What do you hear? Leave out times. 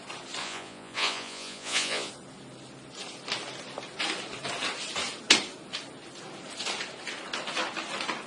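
Newspaper rustling and crackling as a sheet is folded and creased by hand, in irregular bursts.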